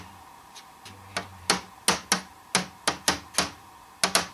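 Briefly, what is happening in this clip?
A small red emergency glass hammer of the kind carried on buses, tapping against a door's glass pane.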